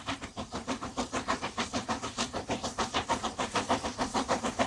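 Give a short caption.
Harz narrow-gauge steam locomotive approaching, its exhaust beating fast and evenly and growing louder.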